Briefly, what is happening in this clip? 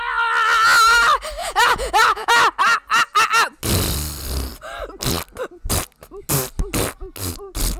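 Puppet-film soundtrack.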